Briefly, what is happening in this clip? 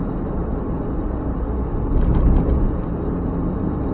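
Car cabin noise while driving: a steady low rumble of engine and tyres on the road.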